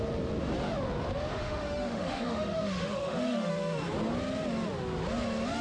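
FPV racing quadcopter's motors and propellers running, a buzzing whine whose pitch keeps rising and falling with the throttle.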